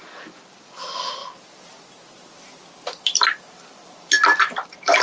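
Watercolour paintbrush being rinsed in a jar of water: water swishing, with quick taps and clinks of the brush against the jar, loudest in the last two seconds.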